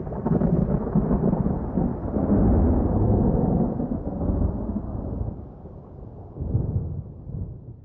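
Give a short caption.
A thunderclap that starts suddenly with crackling.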